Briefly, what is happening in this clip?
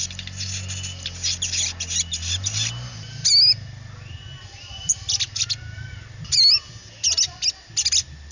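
Male olive-backed sunbird (sogon) singing: strings of sharp, high 'cuit cuit' chirps and fast trills that come in dense bursts several times, with quieter short repeated call notes between them.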